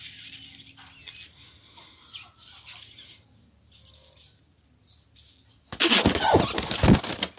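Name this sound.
hen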